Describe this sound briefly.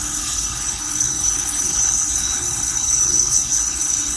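3/32-inch tungsten electrode ground to a cone point on the Piranha III grinder's self-contained diamond wheel while it is turned slowly in a pin vise: a steady high-pitched grinding hiss.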